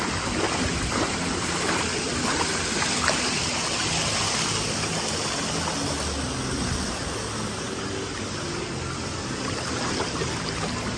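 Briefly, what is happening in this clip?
Lazy-river water rushing and lapping close to the microphone, which is held just above the surface as it drifts with the current; a steady wash without a break.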